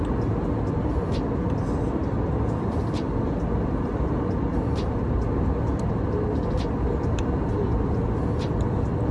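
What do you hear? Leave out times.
Steady airliner cabin noise, a low drone of engines and rushing air.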